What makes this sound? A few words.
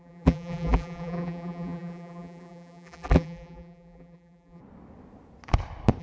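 fireworks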